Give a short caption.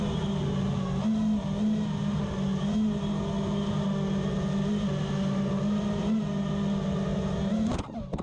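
FPV racing quadcopter's brushless motors and propellers whining steadily, the pitch wavering up and down with the throttle.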